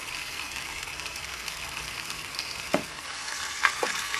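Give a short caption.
Beef burger patty sizzling on a George Foreman electric grill, a steady hiss with a few sharp clicks of tongs against the grill.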